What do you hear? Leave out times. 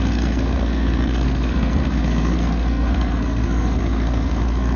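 Car engine idling steadily and loudly close by, with a low rumble that holds even throughout.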